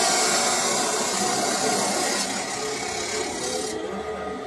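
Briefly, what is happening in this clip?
Electric abrasive cut-off saw grinding through a round steel bar, a loud harsh hiss.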